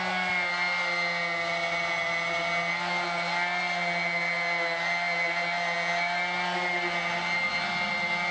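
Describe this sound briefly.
Corded electric random orbital sander running steadily while sanding G2 feather-fill primer on a truck cab's sheet metal.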